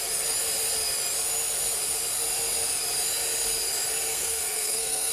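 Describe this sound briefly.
1960s TN Nomura Moon Traveler Apollo-Z battery-operated tin toy running: its motor and built-in engine-sound mechanism give a steady high-pitched whir.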